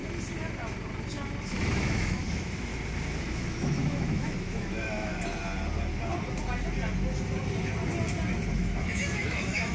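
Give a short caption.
Interior sound of a Wright StreetLite single-decker bus: its diesel engine runs at idle while the bus stands.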